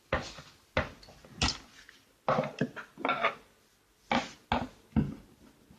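A series of sharp plastic clicks and knocks, about eight over five seconds, as an analog plug-in timer is handled on and off its plastic socket base and set down on the table.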